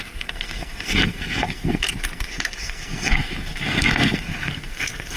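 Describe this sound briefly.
Skis scraping over packed snow at a slow glide, with irregular knocks and rustles as gloved hands and ski-pole straps move right against the camera.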